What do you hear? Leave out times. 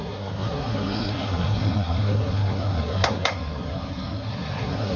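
Street-stall cooking.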